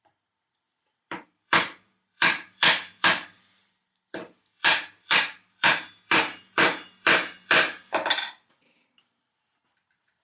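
Mallet striking a wooden-handled chisel, chopping a mortise into a thick wooden timber. About a dozen sharp knocks come at roughly two a second, starting about a second in, with a short pause partway.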